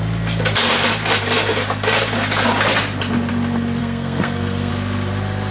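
Mini excavator's diesel engine running steadily. About half a second in comes a clattering, scraping stretch of some two seconds, then a few sharp knocks.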